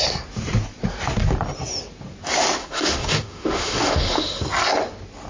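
Cardboard toy box being handled and opened on a tabletop: a few scattered, irregular knocks and scrapes.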